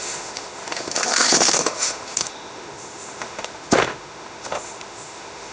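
Packaging being handled while fishing gear is taken out of a cardboard shipping tube: a burst of crinkling and rustling about one and a half seconds in, then a single knock a little past halfway.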